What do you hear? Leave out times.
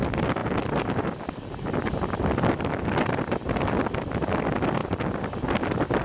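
Wind rushing over the microphone from outside a fast-moving express passenger train, over the running noise of the train's wheels on the track. Loud and steady, with many small irregular knocks and gusts.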